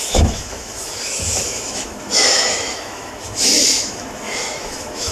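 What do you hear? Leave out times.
A man breathing hard while doing burpees, with a few dull thuds as he drops to the floor and lands on the carpet.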